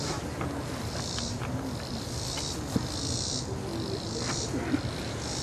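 Outdoor insect chorus: a high, rasping buzz that comes in pulses of about half a second, repeating roughly once a second.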